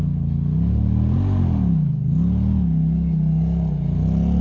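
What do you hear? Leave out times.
Side-by-side UTV engine running under way, its pitch dipping and rising again several times as the throttle is eased off and reapplied.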